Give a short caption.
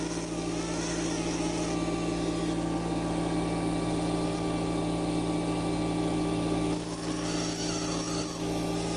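Air scribe running with a steady buzz as its tip chips white chalky rock away from an ammonite fossil, the pitch wavering slightly as the tip bites into the stone.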